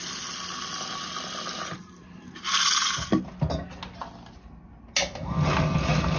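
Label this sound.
sander and tap water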